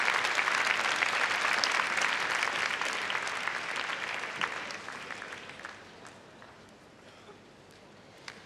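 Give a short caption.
Large crowd applauding steadily.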